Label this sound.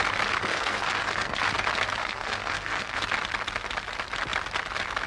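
applause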